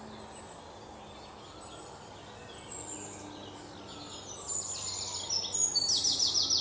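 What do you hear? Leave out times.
Outdoor ambience of birds calling over a steady low hum.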